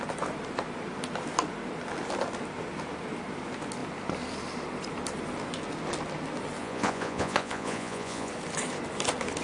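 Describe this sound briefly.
Cardboard retail box and its plastic inner tray handled by hand: scattered clicks, taps and scrapes as the box is turned.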